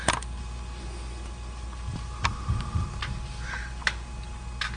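Scattered sharp clicks and a few soft knocks over a steady low hum: handling noise from a hand-held camera filming through a window.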